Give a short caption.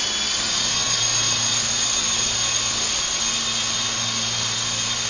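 ESKY Big Lama coaxial electric RC helicopter running and flying, its motors and rotors giving a steady high-pitched whine.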